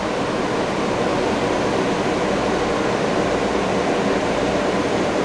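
Steady rushing whoosh of a GPU mining rig's cooling fans, a row of 120 mm case fans plus the graphics cards' fans, running just after the rig is powered on to boot.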